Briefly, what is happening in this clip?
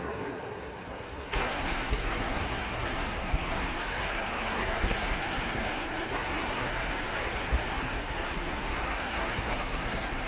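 Wind buffeting the microphone with a deep rumble over a steady rush of sea water.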